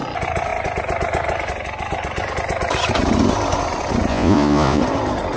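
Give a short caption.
Sherco 250 dirt bike engine running at low revs, with short, uneven bursts of throttle as the bike climbs and picks its way over rocks on a tight trail.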